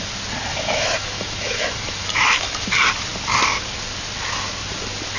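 A pit bull's short, breathy snuffles, several in a row, as it noses and mouths a plastic traffic cone, over a steady low hum.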